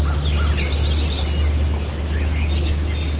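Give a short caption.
Outdoor ambience of many small birds chirping and calling, with short overlapping calls throughout, over a steady low hum.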